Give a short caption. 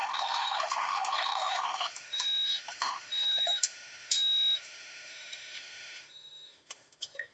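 Water running from an Enagic SD501 ionizer's outlet hose into a glass as it makes slightly acidic beauty water.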